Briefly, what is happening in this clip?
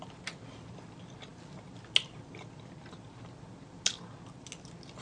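A person quietly chewing a mouthful of collard greens, with a few sharp clicks.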